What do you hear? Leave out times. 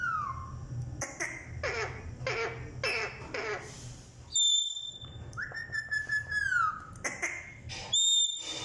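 Indian ringneck parakeet whistling.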